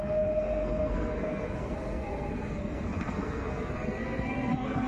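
PESA Elf EN64 electric multiple unit passing at close range, with the steady rolling noise of its wheels on the rails.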